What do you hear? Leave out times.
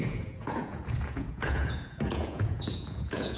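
Pickleball rally: paddles striking a hollow plastic ball in sharp pops.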